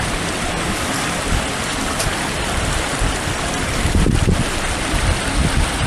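Muddy floodwater rushing out of and past two 24-inch culvert pipes: a steady wash of flowing-water noise. Low rumbles of wind on the microphone come in about three and a half seconds in and again near the end.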